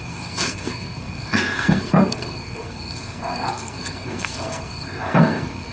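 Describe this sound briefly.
A few light knocks and clicks of hands working at a car engine's valve cover.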